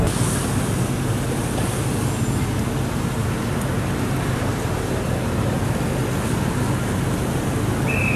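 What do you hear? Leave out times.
Minibus engine running and road traffic heard from inside the bus: a steady low engine hum that changes pitch a few times.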